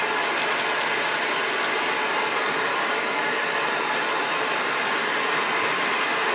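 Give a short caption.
Bee vacuum's motor running steadily.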